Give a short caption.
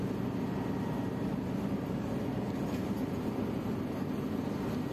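Transjakarta city bus in motion, heard from inside the cabin: a steady engine drone with road and rattle noise.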